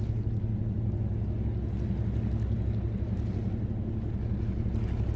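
Steady low drone of a large ship's diesel engines, a hum of several low pitches that holds even throughout.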